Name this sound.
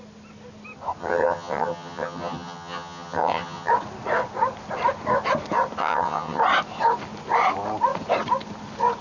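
dog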